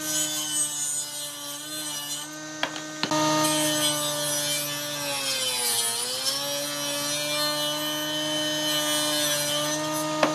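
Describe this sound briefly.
Table saw blade on an old combination woodworking machine cutting thick scrap wood in several passes, with short breaks between cuts.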